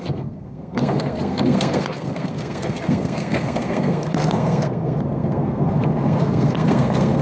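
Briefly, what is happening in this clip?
A VW Beetle's air-cooled flat-four engine running steadily while the car drives over a rough, rocky dirt track, heard from inside the car, with the body rattling and knocking over the bumps.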